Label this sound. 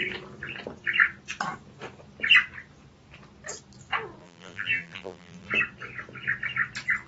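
bird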